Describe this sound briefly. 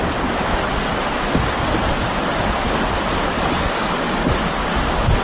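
Wind buffeting the microphone: a steady rushing hiss with irregular low rumbling gusts.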